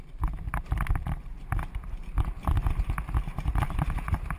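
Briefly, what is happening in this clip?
A horse pulling a driving carriage over grass and dirt: a continuous clatter of hooves, wheels and harness fittings over a steady low rumble.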